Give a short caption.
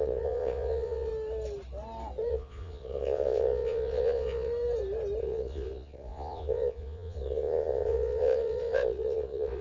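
Collared dove (puter) cooing.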